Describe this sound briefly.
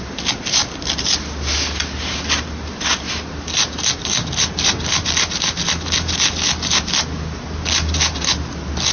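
Fast scrubbing strokes on small parts of an Abu Garcia Ambassadeur 5500 DA baitcasting reel being cleaned after disassembly.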